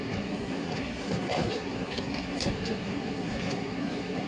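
Scattered light clicks and knocks of hands handling food and dishes at a table, the loudest about one and a half seconds in, over a steady low electrical hum.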